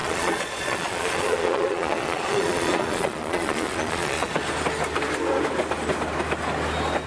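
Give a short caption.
Passenger cars of a steam excursion train rolling past with a rumbling clickety-clack and a steady low drone.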